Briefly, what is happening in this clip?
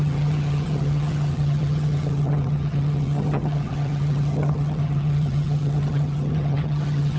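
Twin Suzuki 150 hp outboards driving the boat at speed, with water rushing past the hull and wind buffeting the microphone.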